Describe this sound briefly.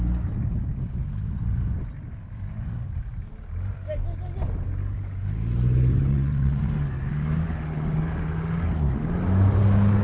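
Mitsubishi Delica Space Gear van's engine revving under load on an off-road course, its pitch rising and falling as the driver works the throttle over dirt mounds.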